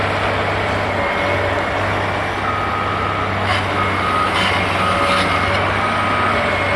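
Heavy diesel engine of a large demolition excavator running steadily, with a machine's backup alarm beeping repeatedly from about two and a half seconds in. A few sharp knocks sound near the middle.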